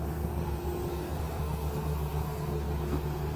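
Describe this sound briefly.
Sumitomo hydraulic crawler excavator's diesel engine running steadily under working load as it digs and swings.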